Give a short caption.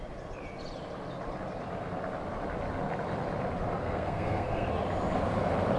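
A vehicle passing close by.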